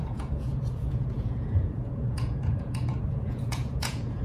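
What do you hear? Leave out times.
Light plastic clicks and snaps from a Dell KM7321W wireless mouse as its top shell is pried off and handled, opening the battery and dongle compartment. About a dozen small clicks.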